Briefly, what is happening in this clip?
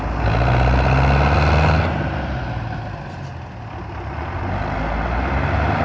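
Belarus tractor diesel engine revving hard under heavy load, straining to pull a loaded sugarcane trolley through mud. It surges and eases again and again.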